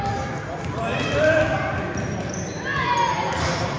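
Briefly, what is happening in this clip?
Indistinct chatter of several people echoing in a large sports hall, with occasional thuds of a basketball bouncing on the court floor.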